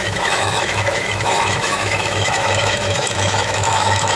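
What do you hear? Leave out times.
Metal meat grinder running with a steady machine hum, its auger crunching and rattling as it crushes colourful wafer cookies fed into the hopper.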